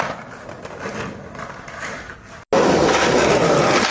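Skateboard on concrete. The board cracks down sharply just after the start, followed by quieter rolling with faint knocks. About two and a half seconds in, hard polyurethane wheels roll loudly and steadily over rough concrete, and near the end the board gives a sharp snap as a trick is popped.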